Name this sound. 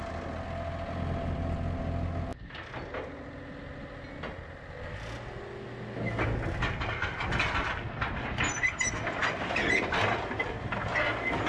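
excavator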